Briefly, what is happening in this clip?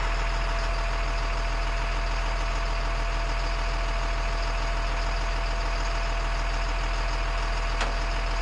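Diesel engine of a 1998 Stewart & Stevenson M1079 military truck running as the truck pulls up.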